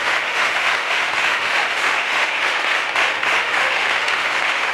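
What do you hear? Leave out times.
Audience applauding, a dense, steady clapping at an even level.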